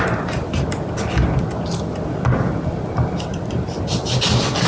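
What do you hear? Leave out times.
A kitchen knife slicing through whole oranges on a wooden cutting board.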